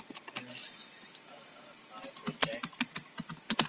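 Typing on a computer keyboard: a quick run of key clicks at the start, a pause, then a faster run of keystrokes in the second half.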